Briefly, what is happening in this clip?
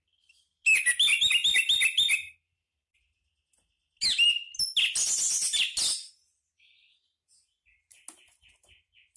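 Orange-headed thrush singing.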